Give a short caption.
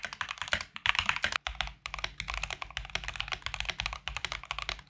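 Fast typing on a Drop CTRL mechanical keyboard without the tape mod, fitted with Everglide Aqua King switches lubed with Krytox 205g0 and Durock stabilizers. A quick stream of key clacks carries the higher-pitched clack of keys bottoming out that tape takes away.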